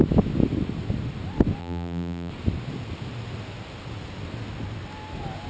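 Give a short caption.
Wind buffeting the camera microphone in loud, irregular gusts over steady surf, with a few short arching bird calls.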